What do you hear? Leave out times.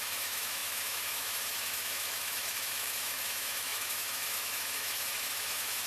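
Pork and onion simmering in sauce in a frying pan, a steady sizzle.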